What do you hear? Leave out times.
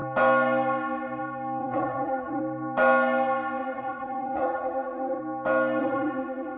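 A church's great bell swinging in full peal, heard close up inside the belfry.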